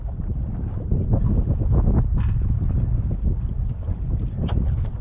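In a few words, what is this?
wind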